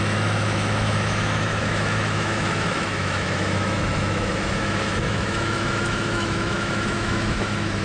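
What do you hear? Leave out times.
New Holland T7040 tractor's six-cylinder diesel engine running steadily under load while pulling a plough.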